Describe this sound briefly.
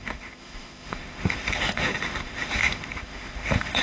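Irregular knocks, thumps and scuffs from a body-worn GoPro camera and the wearer's movements as she clambers over obstacle walls and onto the grass.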